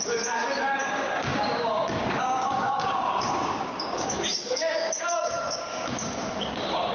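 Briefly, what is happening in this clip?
Basketball game in a large, echoing gym: indistinct voices of players and spectators throughout, with the ball bouncing on the hardwood floor and other short knocks of play.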